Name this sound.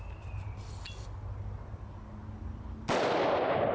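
rifle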